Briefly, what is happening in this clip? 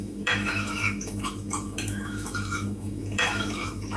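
A fork clinking and scraping against a plate as pasta is scooped up, with a few sharper clinks spread through.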